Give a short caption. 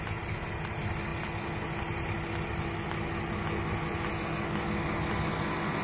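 Red single-car railcar moving slowly past close by, its motor and running gear giving a steady drone with held tones that grows a little louder.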